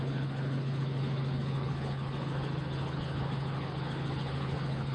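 Helicopter in flight heard from inside the cabin: a loud, steady drone with a strong low hum over a rushing noise.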